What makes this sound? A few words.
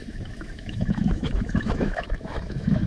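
scuba regulator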